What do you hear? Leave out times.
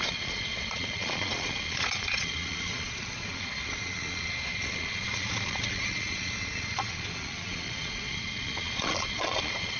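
Pieces of shale clicking and knocking as the bucket of a radio-controlled model Cat 349 excavator digs and scrapes through them, about half a dozen sharp knocks spread out, over a steady high-pitched hum.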